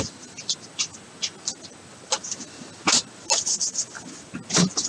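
Chrome trading cards sliding and clicking against one another as they are flipped through by hand: faint scattered clicks and scrapes, the loudest about three seconds in and again just before the end.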